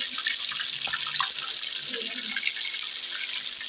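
Chunks of mutton frying in a pan of hot oil, a steady sizzle with small crackles.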